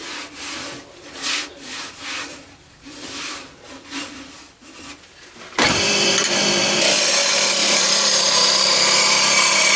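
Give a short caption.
Roughing gouge cutting a spindle blank spinning on a wood lathe, taking off the last flat spots to bring it to a round cylinder. It is a loud, steady shaving noise with the lathe's hum under it, in two long passes.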